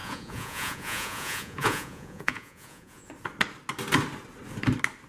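Hands rubbing and pressing pizza dough across a wooden board, a dry swishing, then a rolling pin being worked over the dough, with sharp light knocks and clicks about every half second to second as it meets the board.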